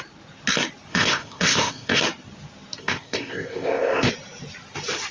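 Thick strawberry purée being scraped out of a plastic bowl into plastic tubs: a string of short knocks and scrapes of a utensil against the bowl, with a longer scrape about two and a half to three and a half seconds in.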